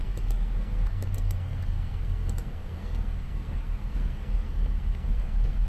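A handful of scattered, sharp clicks of a computer mouse, over a low, steady hum.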